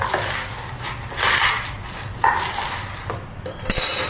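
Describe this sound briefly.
Metal spoon stirring crisp fried split chickpeas (chana dal) with salt in a stainless steel bowl, scraping and clinking against the metal.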